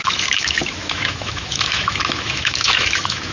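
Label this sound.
water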